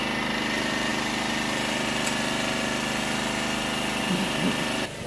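A steady engine hum at an unchanging pitch, cutting off suddenly about five seconds in.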